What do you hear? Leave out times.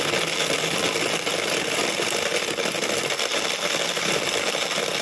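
Countertop electric blender running at speed, blending ripe mango, milk and crushed ice into a mango shake: a steady motor whir with the churn of the contents, easing slightly in level over the run.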